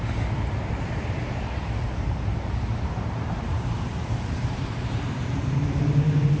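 Steady low rumble of city traffic, with a vehicle engine's hum coming up and growing louder from about five and a half seconds in as it passes.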